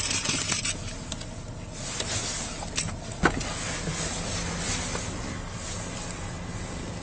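Steady hum inside a patrol car's cabin, with a few light clicks and knocks as the in-car equipment and controls are handled.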